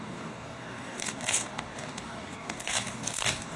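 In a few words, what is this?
packing material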